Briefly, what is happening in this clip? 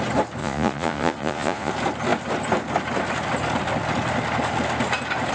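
Belt-driven antique rock crusher running under the power of a Farmall tractor engine: a steady engine drone with a fast, even knocking from the machine.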